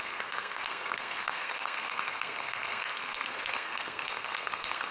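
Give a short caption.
Audience applauding.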